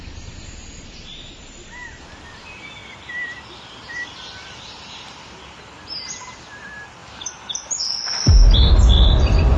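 Birds chirping, with short scattered calls over a faint outdoor hiss. About eight seconds in, a sudden loud, deep rushing noise starts and lasts about two seconds before fading.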